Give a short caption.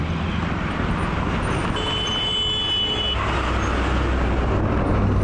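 Road traffic in a jam: heavy lorry and bus engines running close by, a steady low drone under a wash of road noise.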